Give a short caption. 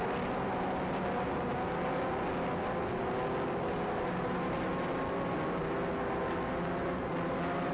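Several sport-motorcycle engines running together at a steady cruising pace, heard from a moving bike. Their overlapping notes hold fairly level, drifting slowly up and down in pitch, over a constant rush of wind and road noise.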